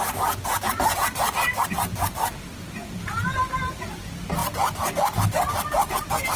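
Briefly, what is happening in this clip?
Stiff-bristled paintbrush scrubbing acrylic paint onto a stretched canvas in quick back-and-forth strokes. The strokes come in three runs.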